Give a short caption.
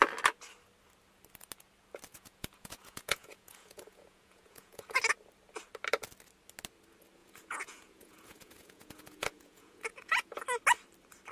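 Intermittent small metallic clicks and clinks as a Lockwood 334C45 padlock is gutted by hand, its brass cylinder being worked out of the body.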